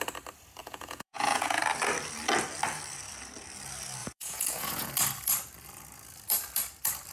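Beyblade Burst spinning tops rattling over the floor of a plastic stadium, with a string of sharp clacks at irregular intervals in the second half as the two tops strike each other.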